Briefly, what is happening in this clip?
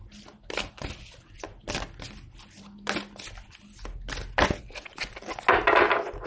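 A deck of oracle cards shuffled by hand: a run of short card slaps and slides.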